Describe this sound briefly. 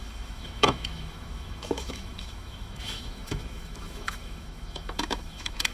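Plastic clicks and short rattles from handling a Makita 12V CXT lithium-ion battery and its charger.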